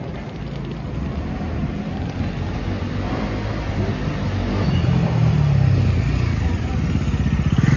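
A motor vehicle's engine grows louder as it approaches and is loudest about seven and a half seconds in, over steady street traffic noise.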